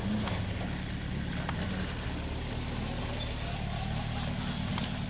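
A four-wheel-drive ute's engine running at low revs as it crawls up a steep, muddy, rocky track, with the revs lifting a little now and then. A few sharp clicks sound through it.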